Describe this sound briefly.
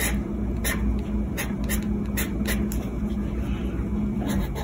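Black Sharpie permanent marker drawing on paper: faint, short, quick scratchy strokes at an irregular pace as lines are drawn.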